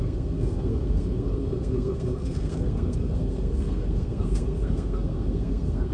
Stansted Mountfitchet, UK - Plane descending and landing at Stansted Airport
Recorded inside a plane descending on London Stansted Airport.